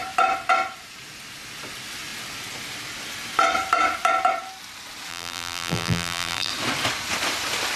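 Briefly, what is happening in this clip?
Steaks sizzling and frying in a grill pan.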